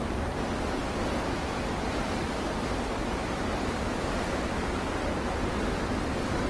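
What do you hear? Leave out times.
Ocean surf breaking and washing over a rocky shore, a steady rushing noise with no separate crashes standing out.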